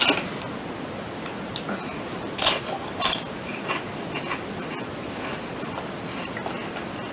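A potato chip bag crinkling and chips being crunched, in a few short crackly bursts with faint ticks between.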